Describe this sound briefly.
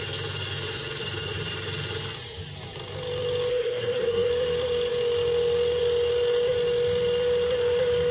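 KitchenAid tilt-head stand mixer's motor running with an empty bowl, its speed changed several times on the lever.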